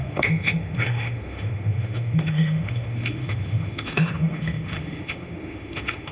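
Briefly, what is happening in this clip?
Metal spoons clinking against ceramic plates and bowls as scattered light clicks.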